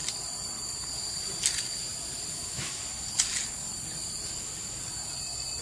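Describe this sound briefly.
Steady high-pitched insect chorus, with a few sharp clicks and faint brief low sounds in between.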